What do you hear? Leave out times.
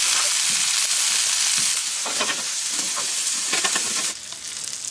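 Butter and food sizzling on the hot flat-top steel griddle of a Traeger Flatrock, with a few sharp utensil clicks and scrapes.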